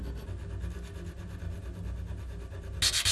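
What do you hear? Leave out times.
Hand file on a riveted steel strip held in a vise.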